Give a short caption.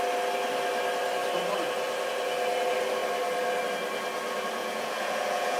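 Metalworking machine tool running in a machine shop: a steady motor whine of several pitches that holds throughout with only slight wavering.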